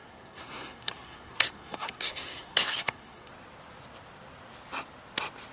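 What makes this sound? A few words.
hands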